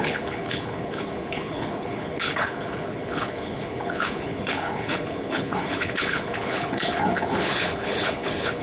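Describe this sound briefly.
Close-up eating sounds of a person eating rice and curry by hand: irregular wet mouth clicks and chewing, with a few sharper bites standing out, over a faint steady hum.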